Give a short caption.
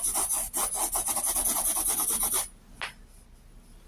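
Graphite pencil scratching on paper, in runs of quick repeated strokes and stretches of steady shading.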